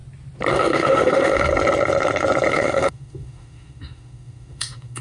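Liquid running out of a tipped-up drink can into someone's mouth: one steady stretch of about two and a half seconds. A few faint clicks follow near the end.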